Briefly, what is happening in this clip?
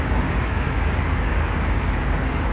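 Steady traffic noise from a busy multi-lane highway, cars passing.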